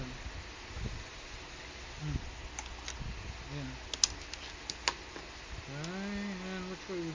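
A handful of sharp, light clicks around the middle, with wordless voice sounds from a man, the longest near the end.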